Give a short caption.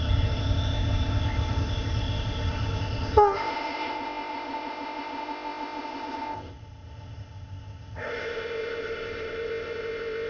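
WDG4 diesel-electric locomotive's EMD two-stroke engine running with a throbbing beat.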